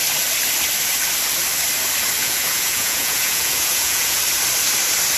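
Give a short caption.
Waterfall spilling down a rock cliff: a steady, even hiss of falling water.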